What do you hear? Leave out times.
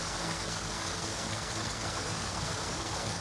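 Mountain stream rushing over rock slabs and small cascades, a steady noise.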